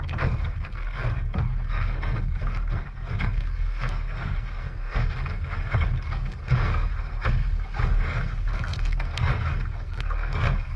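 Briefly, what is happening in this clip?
Wind buffeting the microphone over water rushing and splashing against the hull of a small Sunfish sailboat as it sails through choppy water, with frequent short slaps of spray.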